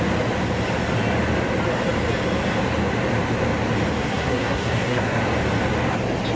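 Steady, loud rumble of a large engine running without letup.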